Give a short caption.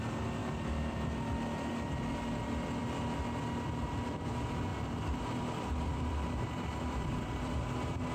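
Twin Honda 250 four-stroke V6 outboard motors running at high speed, a steady engine whine over the rush of water from the wake.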